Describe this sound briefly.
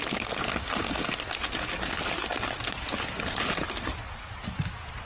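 Dry plant material being handled, rustling and crackling irregularly, with many small sharp snaps and clicks.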